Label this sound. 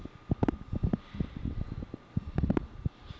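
microphone noise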